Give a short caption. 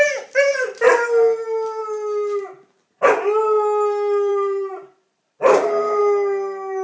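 Basset hound howling.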